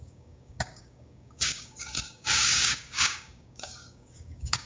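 Handling noises as a smartphone is moved about in the hand: a few light clicks and short rubbing rustles, with a longer hiss about two and a half seconds in.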